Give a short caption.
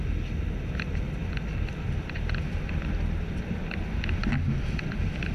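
Wind rushing over the microphone and a steady low rumble on a moving sportfishing boat, with sea water splashing along the hull.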